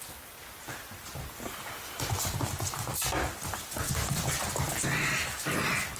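Six-week-old Smooth Collie puppies playing on a hardwood floor: claws clicking and paws scrabbling, with small knocks and thumps. The clatter starts about one and a half seconds in and gets busier.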